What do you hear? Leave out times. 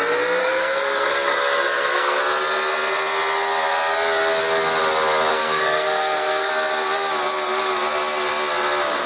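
Pulling truck's engine held at high revs as it drags a weight-transfer sled.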